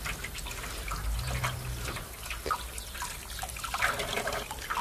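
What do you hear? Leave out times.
Water running from an outdoor tap into a large metal basin, with splashing and clatter as radishes, lemons and greens are washed by hand.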